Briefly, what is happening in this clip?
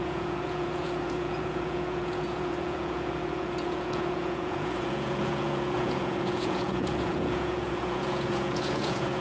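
Off-road vehicle engine and drivetrain running at trail speed, heard from inside the cab.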